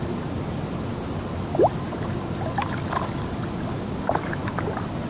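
A hooked fish being pulled in by hand on the fishing line, heard as small splashes and clicks over a steady outdoor hiss. A short rising squeak comes about one and a half seconds in, and the sharpest click about four seconds in.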